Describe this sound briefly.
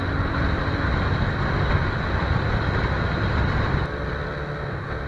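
TVS Apache RTR 180's single-cylinder engine running on the move, its pitch rising and falling with the throttle, under a heavy wind rumble on the microphone.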